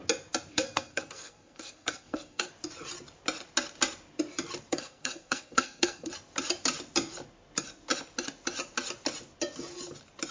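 A whisk and then a spatula stirring thick soufflé batter, scraping and clicking against an enamel bowl in quick, even strokes of about four a second.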